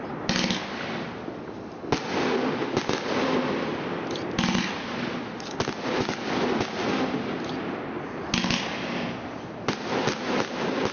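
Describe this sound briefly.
Firework cake (battery) firing.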